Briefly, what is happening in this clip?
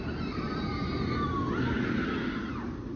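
Steel inverted roller coaster train rushing through a loop overhead.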